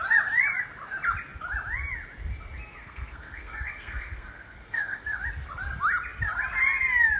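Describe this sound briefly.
Dawn chorus of many birds calling at once, with overlapping whistled notes that slide up and down.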